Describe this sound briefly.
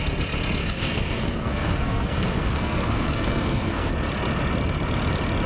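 Motorcycle riding noise: rushing wind over the microphone with engine and road noise underneath, steady and dense throughout.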